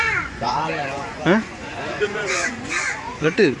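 Crows cawing with harsh calls over the chatter of people's and children's voices.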